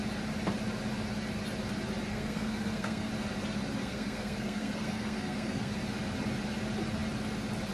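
Steady low hum over a hiss of room noise, with one small tap just under half a second in.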